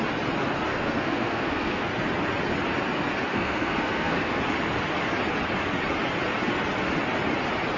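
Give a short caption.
A car engine running with a steady low hum that slowly gets louder.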